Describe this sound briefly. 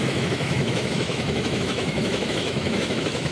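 Diesel locomotive of a long container freight train approaching and passing.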